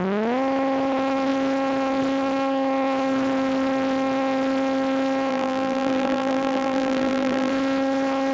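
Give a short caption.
Parkzone T-28 Trojan RC plane's electric motor and propeller, heard from onboard.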